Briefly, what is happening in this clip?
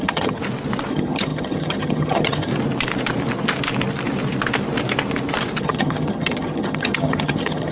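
Wood logs burning in a fireplace, crackling with frequent irregular pops over a steady low rush from the flames.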